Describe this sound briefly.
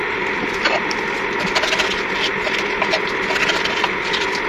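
Kitchen handling sounds: scattered light clicks and knocks over a steady hum.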